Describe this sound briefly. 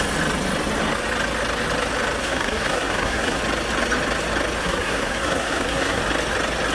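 Heavy diesel truck engine idling steadily.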